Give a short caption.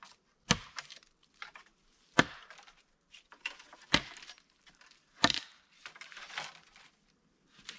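A 12-inch Tramontina machete chopping into a thick stick of firewood held upright.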